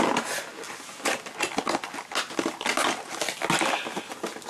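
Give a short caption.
Plastic-windowed toy packaging being handled and opened, crinkling and crackling in irregular bursts.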